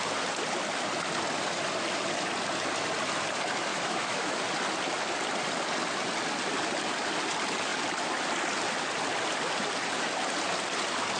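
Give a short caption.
Stream of water rushing and splashing over rocks in a steady, unbroken rush.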